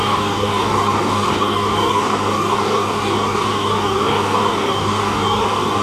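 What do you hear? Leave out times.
Truck-mounted borewell drilling rig running steadily as it drills, its engine giving a constant low hum under an even mechanical noise.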